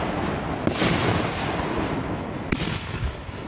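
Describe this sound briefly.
Aerial firework shells bursting one after another: sharp bangs at uneven intervals, about twenty in all, each trailing off in a fading echo.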